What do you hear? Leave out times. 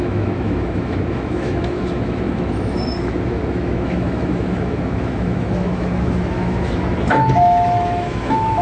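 MTR Island Line M-Train braking to a stop in a station: steady running noise with a whine falling in pitch as it slows.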